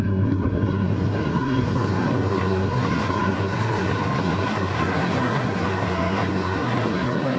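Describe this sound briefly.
Union Pacific freight train approaching and passing.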